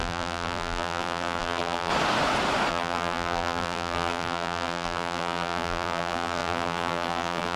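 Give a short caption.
Steady wash of sea surf, an even rushing noise without a break, with wind rumbling on the microphone now and then.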